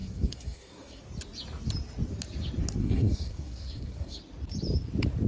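Close-miked eating sounds: wet chewing, lip smacks and irregular clicks as smoked buffalo meat and crispy fried fish are chewed.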